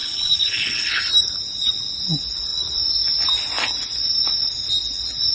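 Night insects, crickets or the like, keep up a steady high-pitched chorus in the forest, with a few faint clicks from camp handling near the middle.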